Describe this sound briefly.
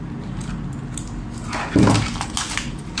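Irregular clicks, clinks and knocks of small metal and plastic parts as a laser printer's fuser unit is taken apart by hand: needle-nose pliers working its springs and the fuser assembly being turned over and set down on the table.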